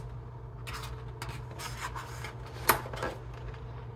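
A page of a large hardback art book being turned by hand. The paper slides and rustles for about two seconds, then lands with one sharp flap about three seconds in and a softer one just after.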